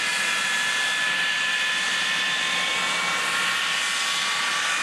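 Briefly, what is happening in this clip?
English Electric Lightning F6 jets' Rolls-Royce Avon turbojets running on the ground.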